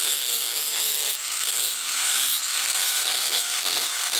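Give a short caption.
Electric angle grinder running at speed, its abrasive disc grinding a steel cleaver blank cut from a chainsaw guide bar. A steady motor whine sits under a harsh hiss of disc on steel.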